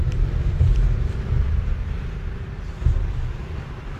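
Low rumble of wind buffeting a handheld camera's microphone outdoors, surging and easing about four times.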